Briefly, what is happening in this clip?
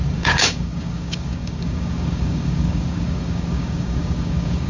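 Acrylic stamp block handled on a work surface.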